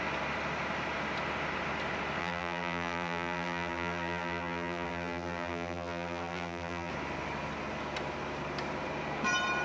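Heavy truck engine idling steadily, with a short horn-like toot about nine and a half seconds in.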